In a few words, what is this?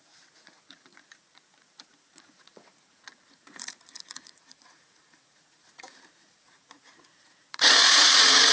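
electric drill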